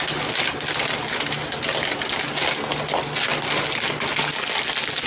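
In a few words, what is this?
snack bag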